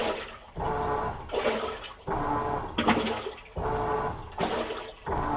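Insignia washing machine agitating its load in water: the motor hums and the water swishes in regular back-and-forth strokes, about one every three-quarters of a second.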